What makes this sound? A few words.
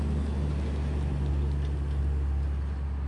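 engine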